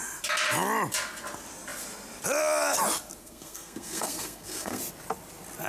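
A voice making two drawn-out wordless sounds that rise and fall in pitch, then a few light wooden knocks and clacks as wooden dowels are pulled from a store shelf.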